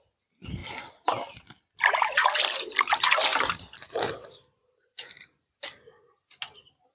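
Water splashing and pouring as raw chicken is washed by hand. It comes in irregular bursts, the longest and loudest about one and a half to three and a half seconds in, with a few short knocks between them.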